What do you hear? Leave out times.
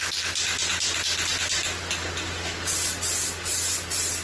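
Aerosol can of Rust-Oleum Peel Coat rubberized coating.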